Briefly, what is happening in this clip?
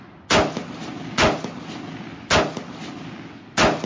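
Beretta ARX-100 rifle firing .223 full metal jacket rounds in slow semi-automatic fire.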